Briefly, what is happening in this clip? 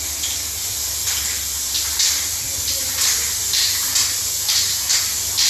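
Aerosol spray-paint can spraying: a steady hiss.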